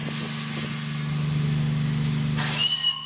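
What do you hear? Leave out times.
Peppercorn A1 Pacific steam locomotive 60163 Tornado standing at the platform with steam hissing steadily over a low hum.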